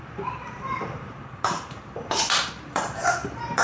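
Cooked okra tipped from a metal bowl into an aluminium pan: about five or six sharp knocks and clatters as the bowl taps against the pan, starting about halfway through.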